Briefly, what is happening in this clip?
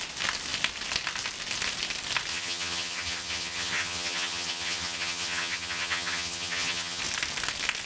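Thin streams of water falling from spouts in a mossy rock face and splashing into the pool below: a steady hissing patter of fine splashes.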